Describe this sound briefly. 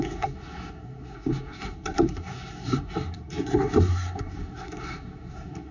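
A homemade hand drum handled close to the microphone: rubbing and scraping on its wooden hoop and hide lacing.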